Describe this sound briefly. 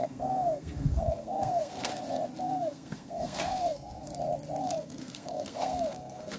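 Spotted dove cooing over and over.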